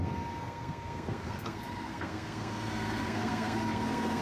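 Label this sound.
excavator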